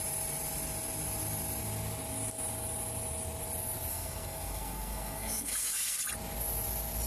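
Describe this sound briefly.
A machine running steadily.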